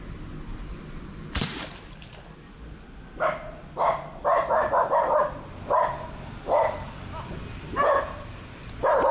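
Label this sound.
air rifle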